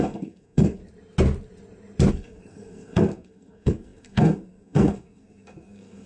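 Hatchet chopping frozen minced beef on a log-round chopping block: about nine sharp blows, a little over one a second, stopping about a second and a half before the end.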